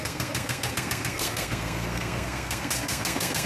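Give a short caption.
Lanz Bulldog tractor's single-cylinder hot-bulb two-stroke engine running, a rapid, even chugging of sharp exhaust beats.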